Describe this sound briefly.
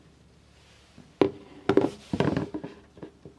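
Electric hand mixer running steadily, its beaters whipping egg whites into stiff meringue in an enamel container, with its pitch shifting slightly a couple of times.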